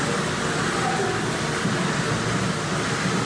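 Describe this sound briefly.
Tesla coil firing, its electric arcs discharging with a steady buzz.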